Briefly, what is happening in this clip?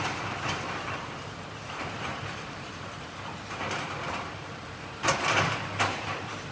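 Hydraulic excavators demolishing a building: diesel engines running under irregular clanks, scrapes and crashes of rubble.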